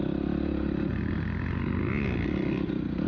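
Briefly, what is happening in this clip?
Dirt bike engine heard from the rider's seat, revving up and down as it accelerates, shifts and backs off.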